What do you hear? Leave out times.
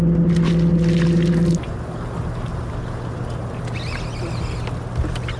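Steady, even hum of a bass boat's electric trolling motor running, with scattered clicks and knocks over it.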